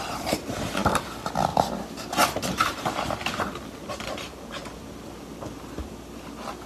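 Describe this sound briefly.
Pages of a picture book being turned and handled.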